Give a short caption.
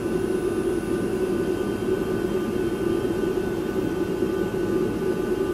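Steady low hum and hiss of the space station cabin's ventilation fans and equipment, with a few faint steady tones above it.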